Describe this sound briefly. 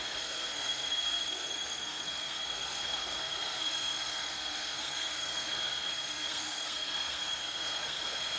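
Jet dragster turbine engines (Pratt & Whitney) running at idle with a steady high-pitched whine over a broad rush.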